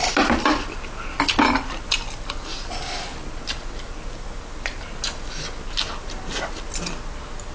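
Metal spoon and chopsticks clinking against bowls and a serving board during eating. A few sharp clinks come in the first two seconds, the loudest about half a second in, followed by scattered light clicks.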